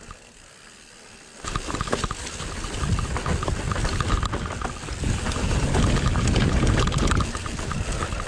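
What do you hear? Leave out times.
Ride noise of a mountain bike on a dirt trail.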